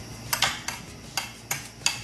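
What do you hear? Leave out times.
Metal spoon clinking and scraping against a dish while eating.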